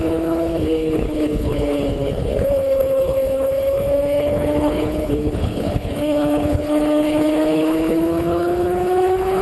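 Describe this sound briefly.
Inline-four sport-bike engine pulling hard at high revs, heard from the bike itself.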